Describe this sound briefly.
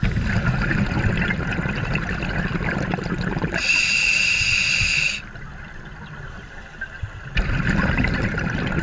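Scuba diver breathing through a regulator underwater.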